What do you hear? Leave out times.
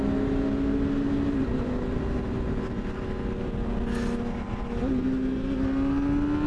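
Onboard sound of a KTM RC390 single-cylinder with a full-system exhaust running at highway speed, with wind rush.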